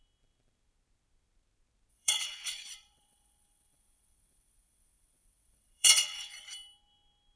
METLImpt Sai Weapon Foley Scrape, Ring
I recorded my Sai to get a variety of metal impacts, tones, rings, clangs and scrapes.
impact, metal